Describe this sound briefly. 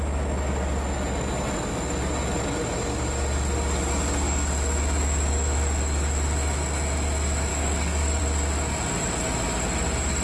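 Long Island Rail Road diesel train of bilevel coaches rolling slowly past along the platform, with a loud, steady low engine rumble from the diesel locomotive and a thin, steady high-pitched whine.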